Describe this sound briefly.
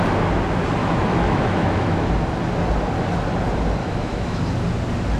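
City street traffic.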